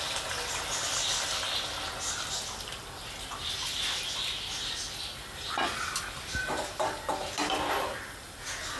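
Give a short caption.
Fish curry cooking in a non-stick frying pan with a faint steady sizzle.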